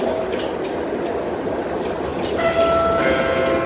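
Interior running noise of a Tatra T6B5 tram in motion, a steady rumble of the car on its rails. About two and a half seconds in, a squeal of several steady high tones sets in, thickening with further tones half a second later.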